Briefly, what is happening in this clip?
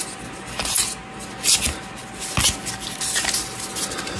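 Baseball trading cards being flipped through by hand, one sliding over the next: faint, irregular soft snaps and swishes of card stock, over a faint steady hum.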